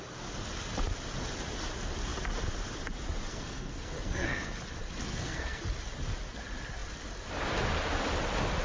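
Rushing whitewater of a steep, rain-swollen creek, a steady hiss that grows louder about seven and a half seconds in. A short whistled call that rises and falls is heard right at the start.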